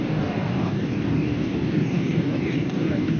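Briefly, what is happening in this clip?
Steady low rumble of an airliner cabin, the even noise of the aircraft heard from a passenger seat, with faint voices of other passengers talking.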